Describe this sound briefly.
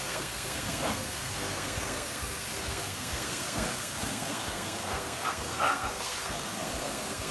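High-pressure water jet from a Kokoro T2200MG pressure washer's spray wand hissing steadily as it rinses snow foam off motor scooters. The spray spatters against the bodywork and paving over a faint steady hum.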